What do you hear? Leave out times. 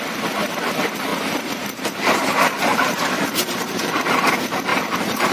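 Interior noise of an intercity bus on the move: the engine running under steady road noise, with frequent small rattles and knocks from the cabin.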